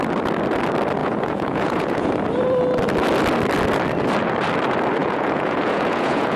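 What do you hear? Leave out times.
Wind rushing over the phone's microphone on a moving motorcycle, a loud steady rush with the bike's road noise underneath.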